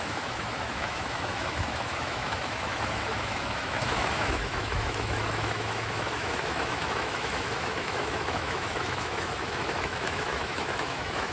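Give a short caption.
Heavy rain falling steadily, an even hiss of drops, with one brief low thump late on.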